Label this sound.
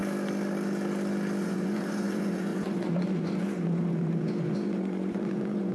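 blender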